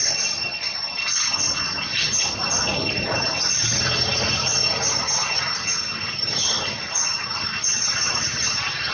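Forest ambience: a steady, high insect drone, with short high-pitched chirps repeating irregularly about twice a second and some soft rustling.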